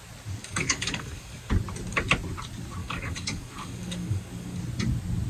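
Total silence at first, then faint scattered clicks and light rattles of plastic hangers knocking and sliding along a wire closet rail as clothes are pushed aside.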